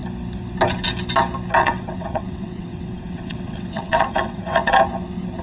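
Plastic syringes joined by latex tubing being handled and set on a tabletop: a few quick clicks and taps about a second in, and again around four to five seconds in, over a steady low hum.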